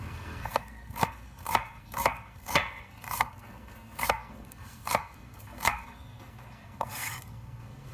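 Chef's knife chopping red onion on a wooden cutting board: sharp knocks of the blade against the board, about two a second, that stop about five and a half seconds in.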